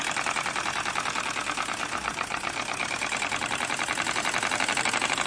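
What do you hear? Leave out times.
1956 Castle Products B toy steam engine with a single oscillating cylinder, running steadily under steam from its meths-fired boiler, with a fast, even beat from the cylinder.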